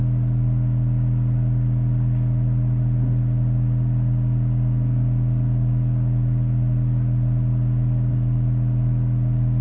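A steady, low-pitched droning tone with a ladder of overtones above it, held unchanged: the test signal being played through the amplifier under test.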